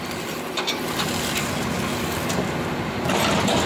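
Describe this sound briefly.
A truck engine running steadily.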